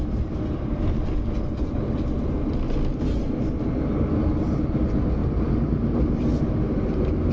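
Steady low rumble of a moving vehicle's engine and road noise, heard from inside the cabin.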